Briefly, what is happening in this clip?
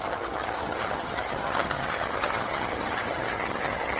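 Tinplate model train running on metal track, a steady rattling clatter of wheels and coaches.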